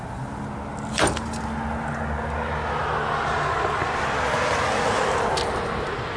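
A single sharp plastic snap about half a second in, as the spring-loaded cover of the trailer-wiring connector is let go and slaps shut. Then a vehicle passes, its engine hum and tyre noise swelling and fading.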